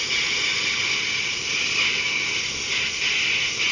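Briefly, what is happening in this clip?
NBC-288 inverter plasma cutter cutting a steel sheet: the plasma arc and torch air make a loud, steady hiss that starts a moment in and holds evenly.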